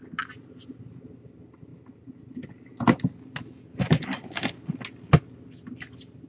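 A quick, irregular run of sharp clicks and knocks from things being handled, bunched between about two and a half and five and a half seconds in, with one loudest knock near the end, over a low steady hum.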